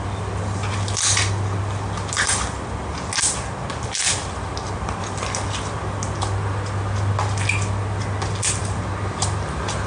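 Clear water slime being squeezed and pressed by hand on a plastic mat, giving sharp wet pops and snaps: four loud ones in the first half, then a few fainter ones.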